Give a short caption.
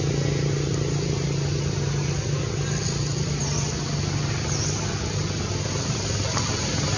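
Motor traffic: a steady engine hum.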